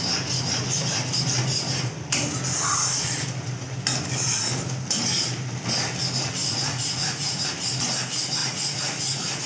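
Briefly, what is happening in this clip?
A spatula stirs and scrapes thick masala gravy around a kadai with many small rapid scrapes, over a steady frying sizzle.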